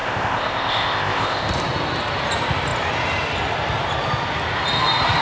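Game noise on a court: a steady din of crowd and play with a ball bouncing, and short high squeaks near the end.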